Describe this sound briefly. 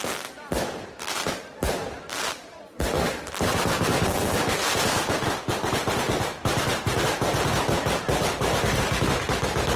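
Daylight fireworks.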